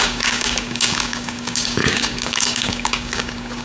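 Plastic cellophane wrapper of a trading-card cello pack crinkling faintly in scattered small crackles as it is handled and opened, with a soft thump about halfway through.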